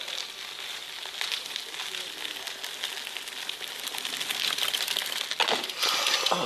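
A bicycle rolls up on a dirt road and stops, with scattered clicks and crunches that grow louder as it nears. There is one sharp knock near the end, followed by a short vocal sound from the rider.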